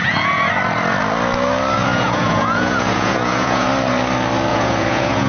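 Dirt-bike engines revving up and down as the bikes labour up a steep dirt slope, with people shouting over them.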